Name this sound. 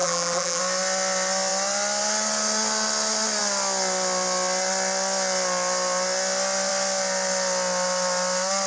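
chainsaw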